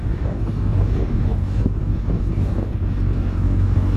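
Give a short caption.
Motorcycle engine heard from on board while riding slowly, its pitch rising and falling with the throttle.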